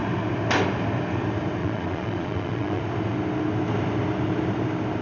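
Diesel engine of a Komatsu PC120-5 excavator running steadily as the machine swings its arm out over the sand pile. One short sharp click about half a second in.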